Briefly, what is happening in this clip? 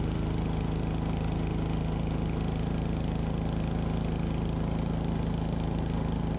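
Biltema CST 7113 snowblower's Loncin 375 cc single-cylinder four-stroke engine running steadily as the machine is walked across gravel.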